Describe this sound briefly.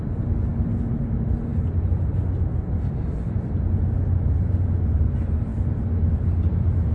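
Steady low droning rumble of city background noise, with a constant mechanical hum underneath.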